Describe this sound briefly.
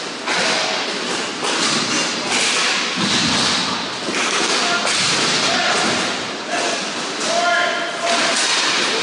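Inline roller hockey play in a rink: sharp clacks of sticks and puck.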